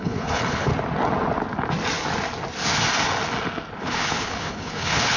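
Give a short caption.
Soap-soaked car wash waffle sponge squeezed in gloved hands.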